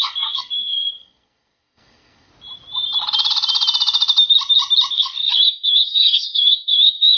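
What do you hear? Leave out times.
Wild birds calling: runs of quick, high chirps broken by short pauses.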